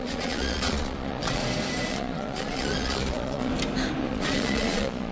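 Automated currency exchange kiosk at work: its mechanism whirring with a faint steady hum and irregular clicks.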